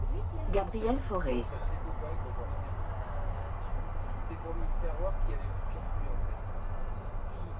Agn s at work Gabriel Foré RadioFreeRobots